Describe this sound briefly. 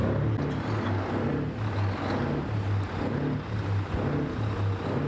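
A large engine running steadily with a low hum.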